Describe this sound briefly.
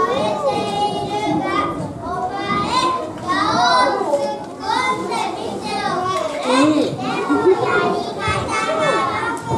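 Many young children's voices talking and calling out at once, a steady high-pitched jumble of overlapping chatter.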